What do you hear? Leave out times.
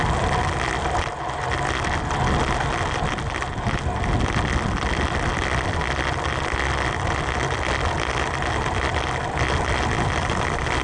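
Steady rushing wind and road noise from riding at speed in a road bicycle race, loud and unbroken, with a low rumble underneath.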